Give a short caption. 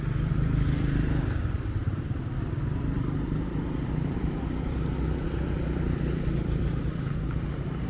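Road traffic.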